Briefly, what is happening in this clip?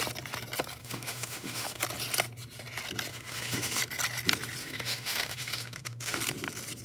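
Folded origami paper being handled and fitted together, crinkling and rustling with many small creasing clicks.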